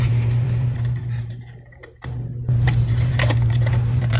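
Paper rustling and creasing as a sheet is folded and tucked by hand, with a few light clicks and taps near the end, over a steady low hum. The rustling and hum fade out about halfway through and come back a moment later.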